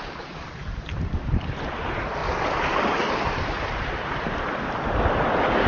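Small waves washing up onto a sandy shore, the rush swelling and easing, with wind buffeting the microphone.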